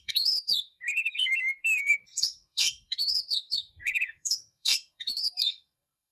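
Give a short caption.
Oriental magpie-robin (kacer) singing loudly in quick phrases of rising and falling whistles mixed with sharp clicking notes.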